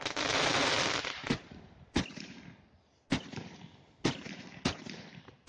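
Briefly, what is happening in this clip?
Category 2 consumer fireworks, a ground-fired battery, shooting continuously.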